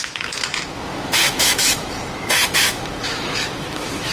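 A few light metallic clicks, then five short hissing spurts, three and then two, of grease being sprayed onto a steering tie rod end.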